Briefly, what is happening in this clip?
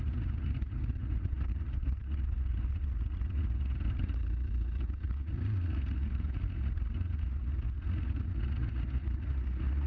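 Suzuki DR800S's big single-cylinder engine running under way on a dirt trail.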